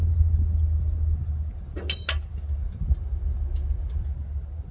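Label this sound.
heavy machinery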